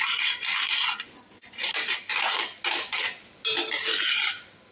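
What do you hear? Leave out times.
A metal spoon scraping and clinking against a metal pot while stirring thick ragi and vegetable soup, in a run of separate short strokes with brief pauses between them.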